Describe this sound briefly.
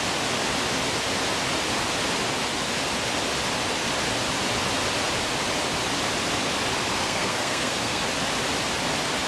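Steady, even rush of water from Shiraito Falls: the many thin streams of the waterfall's wide curtain and the clear stream flowing from it over rocks.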